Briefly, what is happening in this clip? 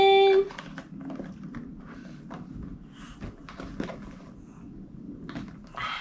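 Light taps and rustles of a baby's hands patting and pawing at a cardboard box on a plastic high-chair tray.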